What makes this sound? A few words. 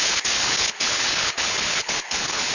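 airbrush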